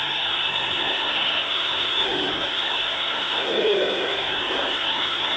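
HO scale model diesel locomotive running along the track, a steady mechanical whirring of its motor and gears with a high hiss.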